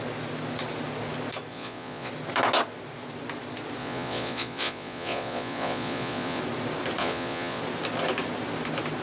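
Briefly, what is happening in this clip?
Small clicks, taps and scrapes of the switch and cord assembly being worked into the sander's metal housing.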